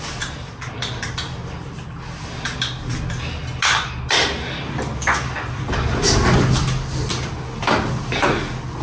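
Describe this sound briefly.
Scattered light clicks and knocks of small objects being handled.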